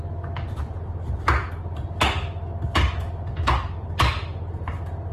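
Large kitchen knife chopping a bar of dark chocolate on a wooden cutting board: a series of sharp knocks as the blade hits the board, with about five loud strokes less than a second apart from about one and a half seconds in and fainter cuts between. A steady low hum runs underneath.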